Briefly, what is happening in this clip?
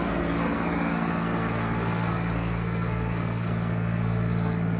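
Massey Ferguson 431 tractor's diesel engine running as the tractor is driven.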